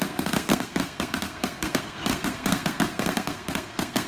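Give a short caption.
Aerial fireworks finale.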